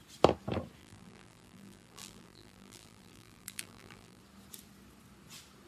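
Small tools and phone parts being handled: two soft knocks about half a second in, then a few scattered light clicks, over a faint steady hum.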